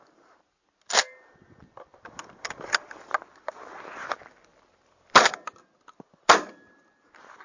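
Two shotgun shots about a second apart, the loudest sounds here. They follow a quieter sharp bang about a second in and a couple of seconds of light clicks and rustling as the gun is handled.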